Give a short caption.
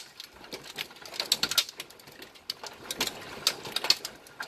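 Hailstones pelting hard surfaces in a dense, irregular patter of sharp clicks and knocks over the hiss of heavy rain.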